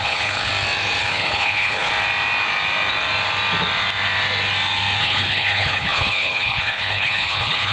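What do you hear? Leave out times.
Battery-powered cordless washer gun's small electric pump running steadily as it sprays, with a low hum under a loud hiss. It drops out briefly a few times.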